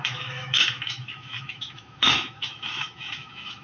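A hand stapler punching staples through the edge of thick layered paper: two sharp clacks about a second and a half apart, the second the loudest, among smaller ticks and paper handling.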